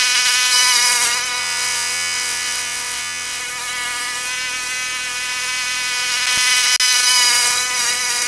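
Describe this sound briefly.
Lawn mower motor heard in fast-forward, its running sound raised into a high, steady buzz.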